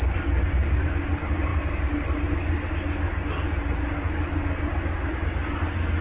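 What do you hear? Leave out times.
Amtrak Superliner passenger train standing at a station platform with its locomotives idling: a steady low rumble under a constant hum.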